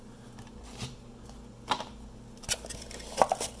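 Light taps and clicks of a cardboard trading-card box and its cardboard insert being handled and set down on a desk, about half a dozen in all, several close together near the end.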